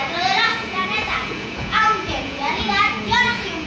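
Many children's voices chattering and calling out over one another in an audience, high-pitched and overlapping, with no single voice clear.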